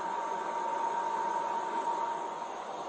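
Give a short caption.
Steady rushing background noise with a constant high-pitched tone running through it, and a couple of faint ticks.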